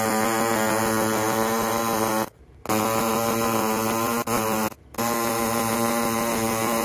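Air-powered body saw running at a steady buzz while cutting the plastic skirt of a van seat base. It stops abruptly twice and restarts.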